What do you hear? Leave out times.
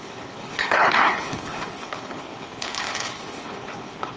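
Plastic netbook case and a small screwdriver handled on a hard tabletop.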